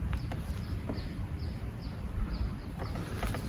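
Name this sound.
bird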